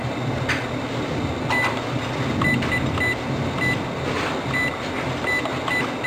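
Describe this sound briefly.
VPC-100 handheld PIN code calculator beeping as its keypad is pressed: many short, high beeps, one per key press, with soft button clicks among them, as a code is keyed in.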